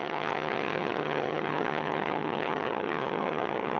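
Jet noise from CT-114 Tutor jet trainers flying past, a steady, even rush.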